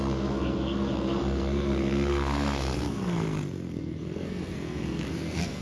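A flat-track racing motorcycle engine running hard at high revs close by. Its note holds steady for about three seconds, then drops in pitch as the bike goes past and on into the turn.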